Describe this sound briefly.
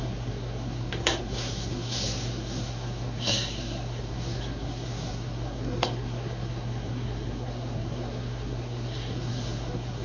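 Steady low electrical or fan-like hum.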